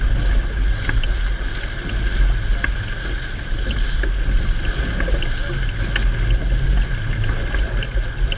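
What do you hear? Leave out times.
Water rushing and splashing in a sailing boat's wake, with wind rumbling low on the microphone.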